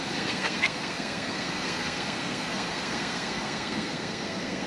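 Steady rushing noise of ocean surf breaking on a sandy beach, with a few brief high chirps just under a second in.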